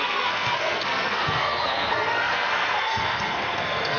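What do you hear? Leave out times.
Indoor volleyball game sound in a large sports hall: players and spectators calling and chattering throughout, with a few sharp smacks of the ball being hit.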